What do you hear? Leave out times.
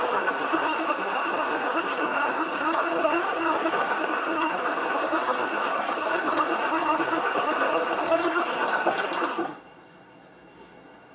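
Coil-winding machine running steadily while it winds magnet wire onto a subwoofer voice-coil former, laying the first layer of an in-out coil.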